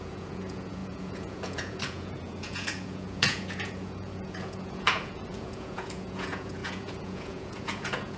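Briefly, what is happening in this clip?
Scattered plastic clicks and knocks as the Orpat OEI-177 dry iron's bottom cover is handled and pressed into place on the iron's body.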